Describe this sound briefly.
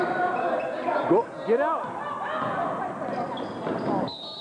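Basketball game sound in a gymnasium: a ball bouncing on the hardwood floor amid the voices of players and spectators.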